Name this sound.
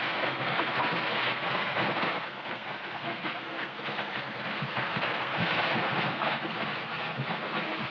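splashing water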